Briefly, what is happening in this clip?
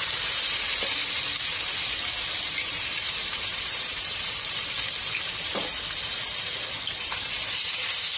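Cornflour-coated marinated chicken leg pieces sizzling in shallow hot oil in a non-stick frying pan.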